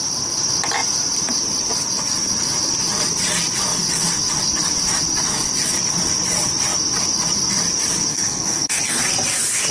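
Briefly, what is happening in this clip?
Steady, high-pitched chorus of insects droning.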